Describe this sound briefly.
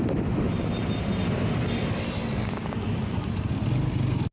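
Ride noise from inside a moving vehicle.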